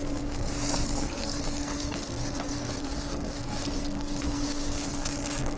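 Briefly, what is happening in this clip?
Close-miked chewing of seasoned fried chicken: many small wet clicks and smacks from the mouth, over a steady low hum.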